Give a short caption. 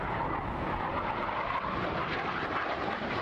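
An airplane flying past overhead, its engine noise loud and steady.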